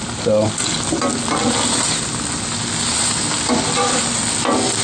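Steak, onions, green peppers and mushrooms sizzling on a hot steel Blackstone griddle while two metal spatulas scrape and click against the griddle top, gathering and turning the cheesesteak filling.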